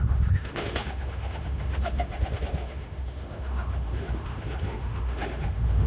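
Birds calling faintly, with a sharp knock about half a second in over a low rumble.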